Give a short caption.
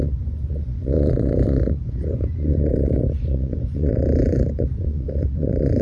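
Tabby cat purring close up.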